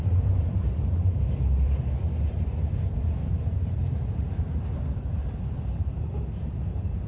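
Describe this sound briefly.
Diesel locomotives of a freight train running.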